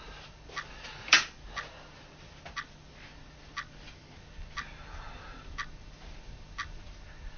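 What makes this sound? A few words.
clock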